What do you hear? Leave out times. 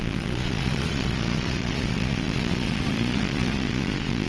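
Dense, slow-moving road traffic on a rain-wet multi-lane road: a steady mix of car, van and truck engines running, with a constant hiss over them.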